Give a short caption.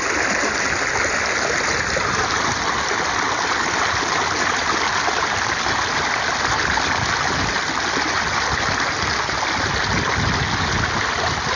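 Creek water rushing and splashing over rocks in a small cascade, a steady, unbroken rush of water.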